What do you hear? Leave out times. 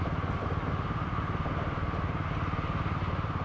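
A vehicle's engine idling steadily close by, a low pulsing rumble that holds even throughout.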